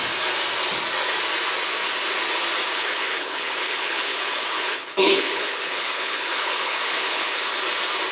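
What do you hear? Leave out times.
PSB-7 spirit box scanning radio stations: a steady hiss of radio static.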